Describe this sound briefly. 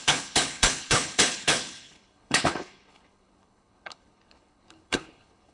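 A hammer strikes an extractor socket to drive it onto a rounded-off bolt head held in a vise.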